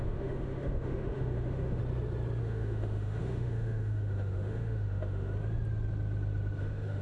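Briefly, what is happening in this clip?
Honda Gold Wing touring motorcycle's engine running steadily under way, with wind and road noise.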